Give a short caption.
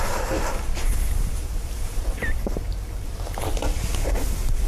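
Shuffling, rustling and scattered knocks and clicks as a man gets up from his chair and reaches under a table to pick up a pet ferret.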